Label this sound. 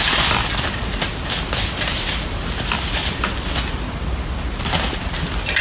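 rustling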